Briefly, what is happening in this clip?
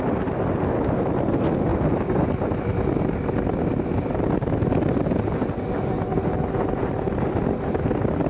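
Motorcycle engine running steadily while riding, mostly buried under heavy wind buffeting on the microphone.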